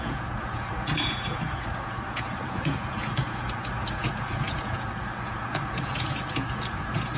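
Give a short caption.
Scattered light clicks and taps of a plastic pet tank and its lid being handled.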